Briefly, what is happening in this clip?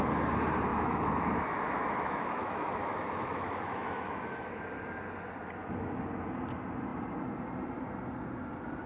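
Road traffic: a car passes.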